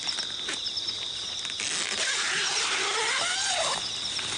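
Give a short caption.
Night insects trilling steadily, with a thin high whine and small repeated chirps.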